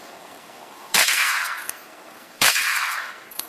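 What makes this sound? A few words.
rifle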